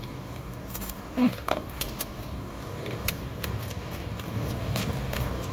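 Metal spoons clicking and scraping against plates and a plastic food container as two people eat, with a low steady rumble underneath that grows toward the end.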